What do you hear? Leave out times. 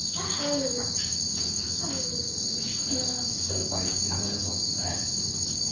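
Crickets chirring in a continuous high drone that stays steady throughout, with a few faint clicks over it.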